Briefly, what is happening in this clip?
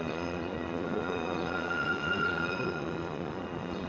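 Alstom Citadis 402 tram pulling away from a stop and running off into the distance, its running noise fading as it goes.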